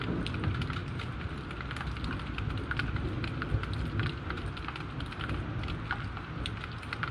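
Rain falling steadily, with many sharp drop taps close by over a low rumbling wash.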